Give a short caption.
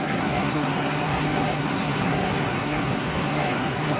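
Woodmaster two-table oval mortising machine running, a steady motor hum with a held tone, broken by a few sharp clicks.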